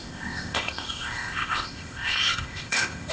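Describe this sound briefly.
A small bird chirps in a quick repeated series.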